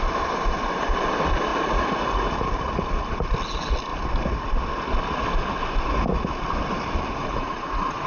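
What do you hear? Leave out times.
Seawater rushing and gurgling steadily along a rocky shore.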